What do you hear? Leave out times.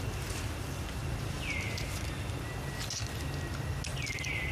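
Outdoor background with a steady low hum, broken by about six short high calls that each slide down in pitch and level off, plus a few light clicks.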